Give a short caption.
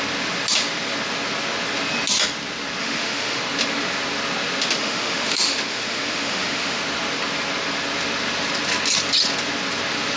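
Snap ring pliers working a stubborn snap ring off a transmission shaft.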